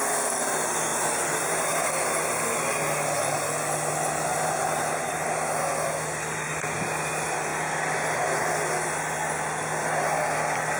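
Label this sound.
RC helicopter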